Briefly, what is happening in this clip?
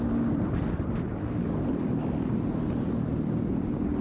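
A motocross dirt bike engine heard from on the bike, revving hard with its pitch climbing and dropping again and again as the rider accelerates and shifts gears. A steady rush of wind noise runs underneath.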